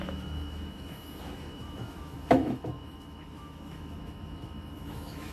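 A steady low hum and a faint high-pitched whine, broken a little before halfway by a single sharp knock, the loudest sound here.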